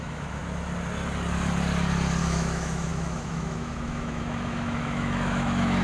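Yamaha RX-King two-stroke motorcycle with a hollowed-out (bobokan) exhaust riding past on the road, its engine sound swelling about two seconds in and again near the end.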